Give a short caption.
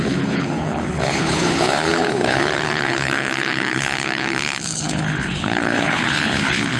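Several motocross dirt bikes running hard around the track, their engines revving up and down as they accelerate and back off, with the pitches of different bikes overlapping and rising and falling throughout.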